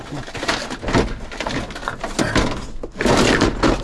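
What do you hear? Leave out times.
Irregular thunks, knocks and clattering in quick succession.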